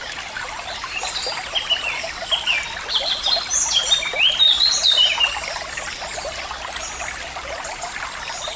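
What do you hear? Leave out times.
Running water trickling steadily.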